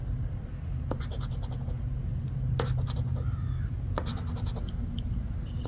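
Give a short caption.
A poker-chip-style scratcher scraping the coating off a scratch-off lottery ticket, in short runs of quick strokes with a few sharp clicks between them.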